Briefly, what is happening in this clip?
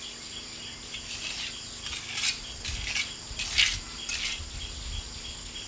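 Steady high-pitched insect chirring.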